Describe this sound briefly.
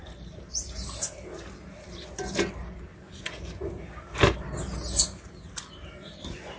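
Dishes knocking and clinking as plates are handled in a plastic dish basket.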